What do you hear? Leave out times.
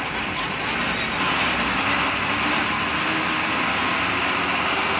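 Diesel engine of an MSRTC Ashok Leyland ordinary bus pulling away and driving through town, heard from inside the cabin, with the bodywork clattering.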